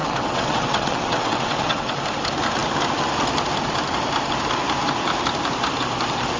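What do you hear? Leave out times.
Combine harvester engine and threshing gear running steadily while harvesting grain.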